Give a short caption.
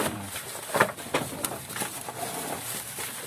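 Leafy goat feed rustling and crackling as it is handled and pulled at by feeding goats, in short, irregular scratchy bursts.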